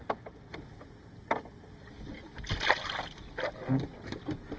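Water splashing, with scattered sharp knocks and taps and a louder rush of splashing about three seconds in.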